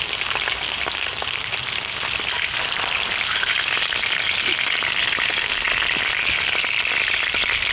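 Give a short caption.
Lamb ribs sizzling and frying in a hot pan, a dense steady crackle.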